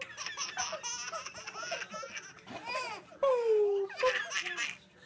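A baby laughing in quick, high bursts of giggles. About three and a half seconds in, a voice slides down in pitch.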